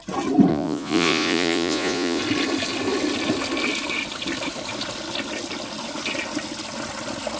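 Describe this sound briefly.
Briggs Ambassador toilet flushing: water starts rushing a moment in and swirls steadily through the bowl.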